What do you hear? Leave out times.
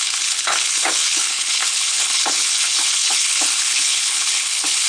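Fried rice sizzling in a frying pan while a wooden spoon stirs and scrapes it, with frequent light knocks of the spoon against the pan.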